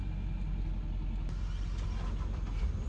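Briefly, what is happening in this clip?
Engine running steadily, with a series of sharp clicks and knocks during a boat launch from a trailer.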